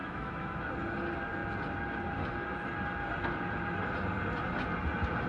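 Manchester Metrolink Bombardier M5000 tram approaching on street track, growing steadily louder, with a steady high tone and a few light clicks near the end.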